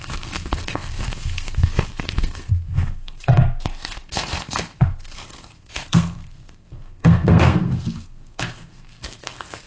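Yellow plastic mailer being torn open and its inner packaging crinkled and rustled. Sharp ripping bursts come about three and a half seconds in and, loudest, around seven and a half seconds in.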